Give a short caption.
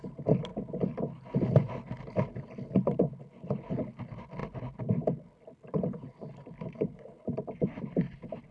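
Water slapping against the hull of a sit-on-top kayak and paddle blades dipping as it is paddled through choppy water: a constant run of short, irregular splashes.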